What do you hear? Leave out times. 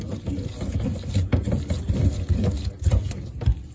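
Gloved hands rustling, scraping and knocking right at the microphone while driving a screw to mount a new pressure switch on the furnace's sheet-metal panel: a run of irregular clicks and scrapes.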